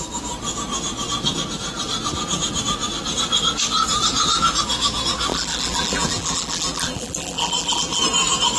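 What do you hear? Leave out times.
Manual toothbrush scrubbing teeth in quick back-and-forth strokes, faint and close.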